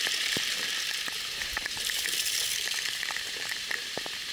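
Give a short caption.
Heavy rain falling steadily: a dense hiss scattered with many sharp ticks of drops striking close by.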